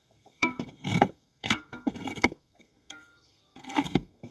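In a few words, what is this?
chicken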